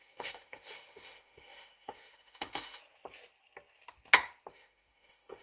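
Wooden spoon stirring chopped onions in oil in a nonstick frying pan: irregular scrapes and knocks of the spoon against the pan, the loudest about four seconds in, over a faint sizzle of the onions frying.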